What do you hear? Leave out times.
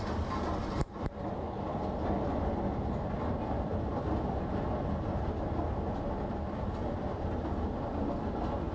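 Steady heavy rain, a dense even hiss.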